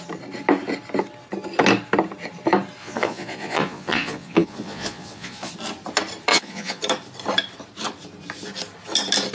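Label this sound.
power tool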